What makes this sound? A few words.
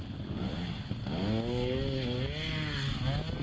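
motorcycle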